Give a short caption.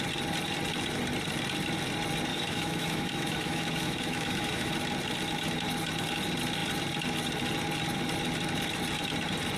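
Industrial boiler return running steadily: a constant mechanical hum with a held whine-like tone and a fine, continuous crackle of small ticks.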